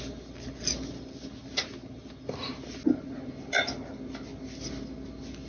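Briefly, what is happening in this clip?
Knitting needles clicking softly and irregularly as stitches are worked, over a faint steady room hum.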